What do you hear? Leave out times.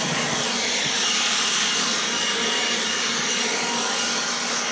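Milwaukee M18 Fuel battery-powered blower running at full speed: a steady rush of air with a high electric-motor whine.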